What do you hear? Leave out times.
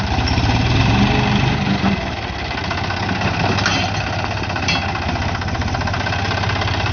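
John Deere tractor's diesel engine running steadily as it powers a rear-mounted hydraulic loader scooping and lifting sand.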